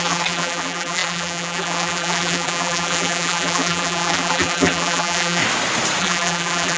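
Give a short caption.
Steady rain on a corrugated metal roof, an even hiss at a constant level, with a few faint clicks of spoons on plastic plates.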